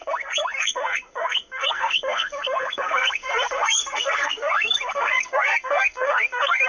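A small animal squeaking in a rapid series of short rising chirps, about three or four a second.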